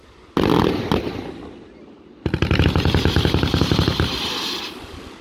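Fireworks display: a single loud bang about half a second in, then a rapid string of sharp cracks, well over ten a second, for nearly two seconds before dying away.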